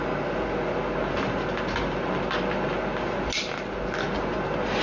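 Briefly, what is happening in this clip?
A cardboard box being opened by hand.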